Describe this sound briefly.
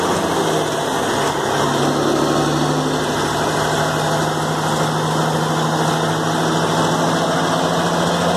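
1964 Peterbilt 351's diesel engine running, heard from inside the cab on the road.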